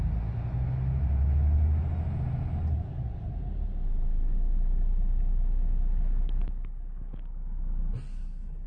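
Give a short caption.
Scania L94IB bus's DC9 diesel engine revved up and down several times while the bus stands still, its drone swelling and falling between idle and about 1000 rpm.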